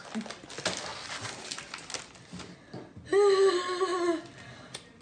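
Foil chip packet crinkling with scattered clicks as it is handled. A little over three seconds in, a girl's voice makes one held vocal sound, about a second long, that dips slightly at its end.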